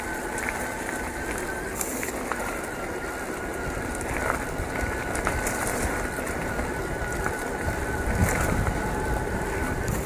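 Electric mountain bike rolling along a gravel track: tyre crunch and rattle with wind on the microphone, scattered ticks from stones, and a steady high whine that drops out briefly about two seconds in.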